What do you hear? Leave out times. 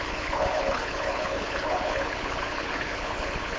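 Small waterfall splashing over rocks.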